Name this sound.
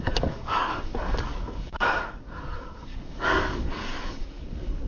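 breathing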